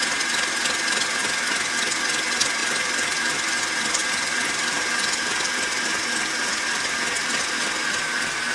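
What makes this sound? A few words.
stand mixer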